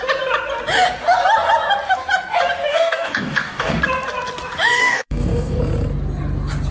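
Person laughing in quick, repeated high-pitched giggles. About five seconds in it cuts off abruptly, and a steady low hum takes over.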